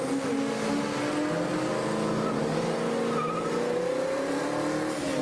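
Vortech-supercharged 360 V8 of a Chrysler Valiant Charger held at high revs in a burnout, the rear tyres spinning and squealing to heat them before a drag run.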